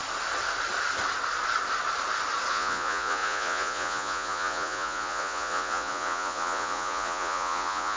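Garden hose pistol-grip nozzle on a shower setting, spraying water steadily onto plastic seed-starting trays of potting soil to pre-moisten the soil.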